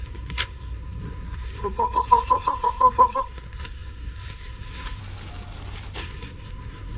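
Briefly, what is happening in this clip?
A bird calling.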